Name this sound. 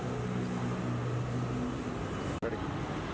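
traffic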